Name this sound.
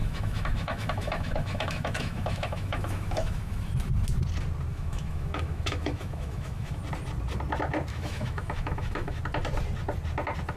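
screwdriver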